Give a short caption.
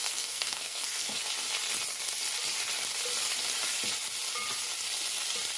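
Vegetables stir-frying in oil in a nonstick pan.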